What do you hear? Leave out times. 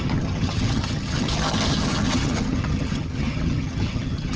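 Mountain bike rolling slowly over a dirt forest trail, heard from a handlebar-mounted camera: a continuous low rumble with scattered knocks and rattles as the bike goes over bumps.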